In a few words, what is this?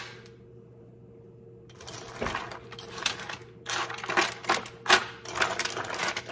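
pretzels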